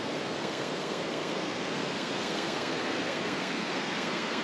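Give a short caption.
Surf washing onto a sandy beach: a steady rush of breaking waves with no distinct strokes.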